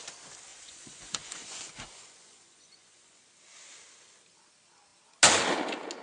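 A single gunshot about five seconds in, sudden and loud with a short echoing tail. Before it there are only faint rustles and clicks.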